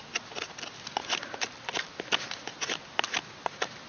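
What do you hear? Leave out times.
Morakniv 2000 knife's razor-sharp Scandinavian-ground blade carving a wooden stick.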